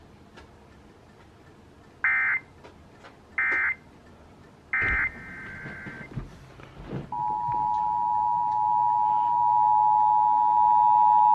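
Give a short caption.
Emergency Alert System signal from a portable radio's speaker, announcing a tornado warning.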